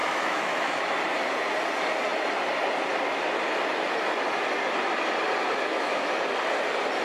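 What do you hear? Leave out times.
Freight train of covered wagons and tank wagons passing, its wheels running steadily on the rails.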